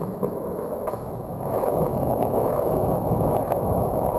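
Skateboard wheels rolling steadily over a concrete garage floor, with about five sharp clicks as the wheels hit joints and rough spots.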